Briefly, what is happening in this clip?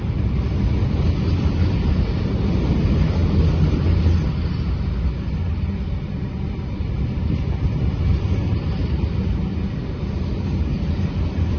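Freight train's open box wagons rolling past close by, a steady heavy rumble of wheels on rail.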